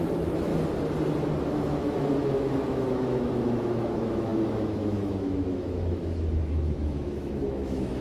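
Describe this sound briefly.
Moscow Metro 81-717/714 train pulling into the platform and braking to a stop. The traction motors' whine glides steadily down in pitch as it slows, over the rumble of the wheels.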